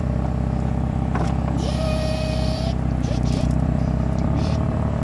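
BMW M4 Convertible's retractable-hardtop mechanism lifting the folded roof panels in the trunk, over a steady low mechanical rumble, with a brief hiss about one and a half seconds in.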